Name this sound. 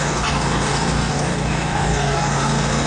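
lawn mower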